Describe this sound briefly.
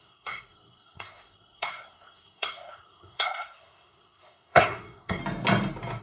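A spatula knocking and scraping against the rim of a small non-stick frying pan: about seven light knocks that ring briefly.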